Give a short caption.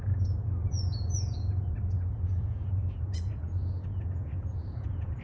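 Common starlings calling: a run of short clicks and chatters with a few whistled notes.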